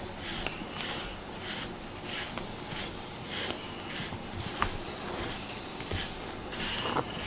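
FURminator deshedding brush raking through a cat's fur and pulling out loose undercoat: a scratchy brushing stroke, repeated evenly a little under twice a second.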